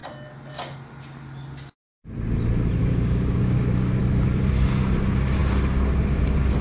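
Two short beeps from an NCR cash machine as the card comes back out. Then, after a brief cut, loud steady engine and road noise inside a car's cabin as it drives slowly along a street.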